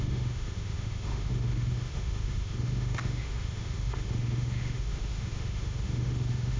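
Domestic cat purring right at the microphone: a low steady rumble that swells and eases with each breath, with a few faint clicks.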